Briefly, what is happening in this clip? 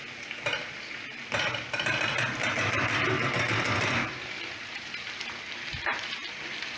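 Onions sizzling in oil and butter in a saucepan.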